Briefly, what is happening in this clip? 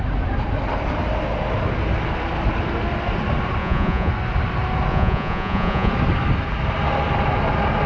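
Vehicle driving over a rough gravel dirt track: a steady low rumble of engine and tyres.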